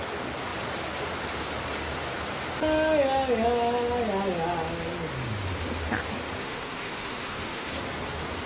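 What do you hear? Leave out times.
Steady rain falling on the yard and the porch roof, an even hiss.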